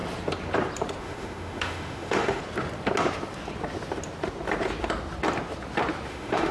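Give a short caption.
A ratchet wrench clicking in short strokes with metal clinks as a small bolt is tightened by hand.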